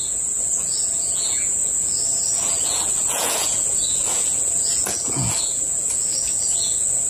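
Steady high-pitched drone of forest insects, with a few faint rustles and one sharp click about five seconds in.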